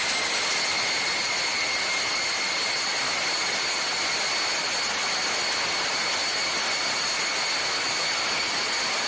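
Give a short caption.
Small jet engine on a test stand running: a loud rushing blast with a high steady whine.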